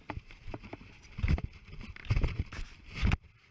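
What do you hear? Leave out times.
Wind rumbling on a handheld action camera's microphone, with many irregular knocks and thumps as the camera is handled and carried, and indistinct voices.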